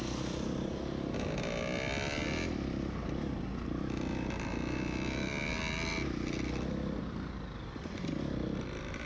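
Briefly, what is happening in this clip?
Dirt bike engine running under the rider on a gravel trail, its pitch rising and falling with the throttle, with gravel scraping and clattering under the tyres.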